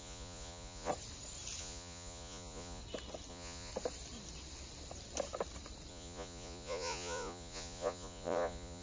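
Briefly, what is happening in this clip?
Crickets chirring in a steady, high-pitched drone, with a few short faint calls and light knocks over it.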